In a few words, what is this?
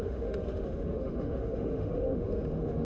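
underwater bubbles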